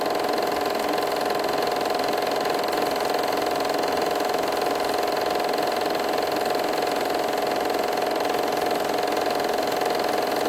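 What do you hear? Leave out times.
Movie projector running: a steady mechanical whir with a constant hum.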